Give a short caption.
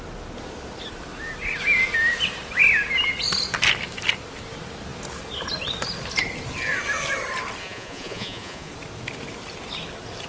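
Birds chirping on and off.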